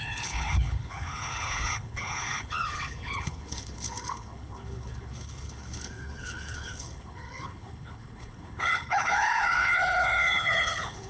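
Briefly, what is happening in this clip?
Roosters crowing.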